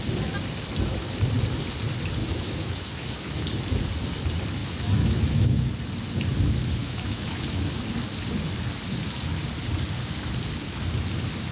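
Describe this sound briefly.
Heavy tropical rain pouring onto a concrete path and the sheet of runoff covering it, a dense steady hiss.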